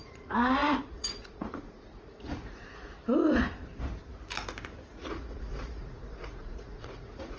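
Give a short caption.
Eating sounds: metal chopsticks clicking against a ceramic noodle bowl and scattered mouth noises.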